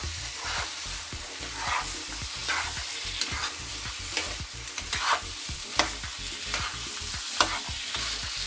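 Spatula stirring and scraping chickpeas and potato cubes around a non-stick kadhai, with the masala sizzling over a high gas flame; the scraping strokes come about once a second. This is the bhuna stage, frying the chickpeas and potatoes in the spice paste.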